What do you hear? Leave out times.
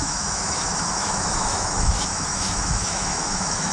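A steady, high-pitched chorus of insects chirring in the background. Over it come faint, occasional light scrapes and clicks as a skinning knife slices meat off a deer hide on a fleshing beam.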